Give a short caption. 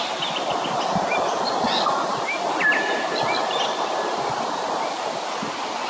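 Steady background hiss with scattered calls of small wild birds.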